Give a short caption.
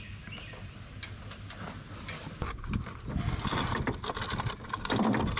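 Tools clattering as they are handled in a truck's metal tool bin.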